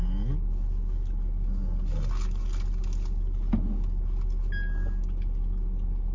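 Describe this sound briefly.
Steady low rumble of a car engine idling, heard from inside the cabin.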